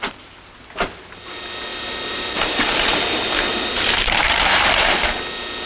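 An ice machine being switched on: a few clicks, then its motor starting up with a steady hum about one and a half seconds in, and a loud rushing, rattling noise around four and a half seconds in.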